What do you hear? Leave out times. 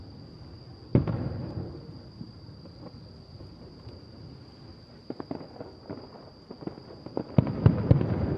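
Distant aerial firework shells bursting.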